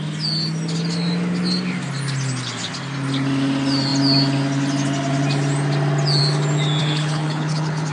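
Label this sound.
birds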